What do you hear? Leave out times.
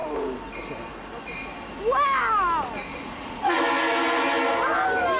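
Diesel locomotive air horn sounding as the train leaves the tunnel.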